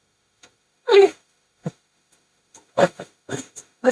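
A single short cat meow about a second in, then a few faint brief sounds near the end.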